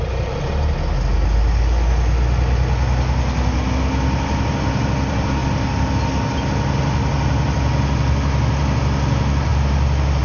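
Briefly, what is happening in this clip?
Bulldozer's diesel engine running steadily, heard from inside the operator's cab.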